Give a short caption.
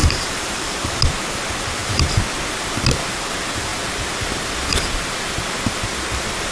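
Small kitchen knife slicing a red onion into rings on a wooden cutting board.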